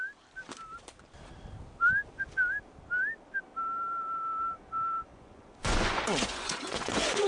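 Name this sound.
door chime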